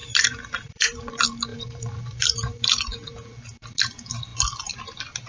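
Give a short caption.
Close-up chewing and wet mouth smacks of a person eating sauce-coated fried chicken and french fries by hand: many short, irregular clicks and smacks.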